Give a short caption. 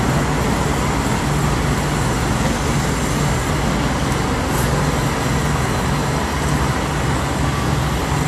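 Engine of heavy road-construction machinery running steadily, a constant low drone with no change in speed.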